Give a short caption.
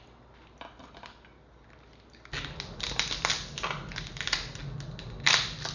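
Cooked Dungeness crab shell being cracked and snapped apart by hand. A few sharp cracks come first.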